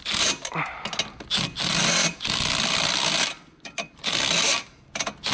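Milwaukee M12 cordless impact driver hammering a socket onto the bolt of a mast clamp, tightening it onto a metal service mast. It runs in several short bursts with brief pauses, the longest lasting about a second.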